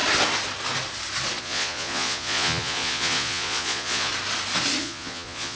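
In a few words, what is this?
handling noise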